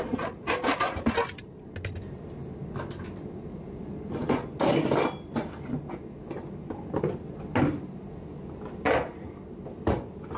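Kitchen dishes and utensils clinking and clattering in short, irregular bursts, with one sharp knock standing out near the end.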